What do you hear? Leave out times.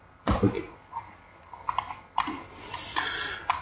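Clicks of a computer mouse and keyboard.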